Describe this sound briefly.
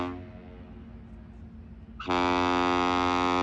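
Great Lakes freighter Rt. Hon. Paul J. Martin's horn sounding a salute.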